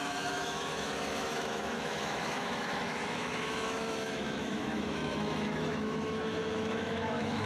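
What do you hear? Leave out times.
MotoGP racing motorcycles' four-stroke engines passing one after another, their notes rising and falling as the riders brake, shift and accelerate through the corner.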